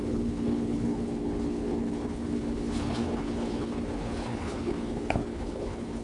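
Steady low mechanical hum, unchanging throughout, with a single faint tick about five seconds in.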